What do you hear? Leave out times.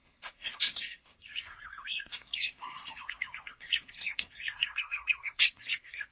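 Budgerigar warbling: a long, fast run of chirps, chatter and sharp clicks, broken by a few short pauses.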